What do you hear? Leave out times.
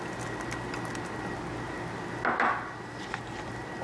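Bowls knocking and clinking while sliced vegetables are tipped into a wooden salad bowl.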